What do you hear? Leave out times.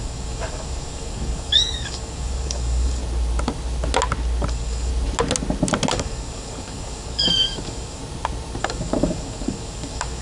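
Three-week-old cream Maine Coon kitten mewing.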